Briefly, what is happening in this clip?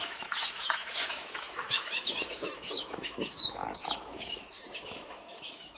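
A mixed aviary of small finches and waxbills chirping and calling together: a continuous busy chatter of many short, high calls overlapping.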